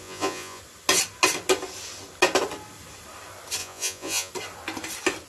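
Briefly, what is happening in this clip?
Metal spoon scraping and clinking against a metal pan as flour is stirred and dry-roasted, in about a dozen irregular short strokes.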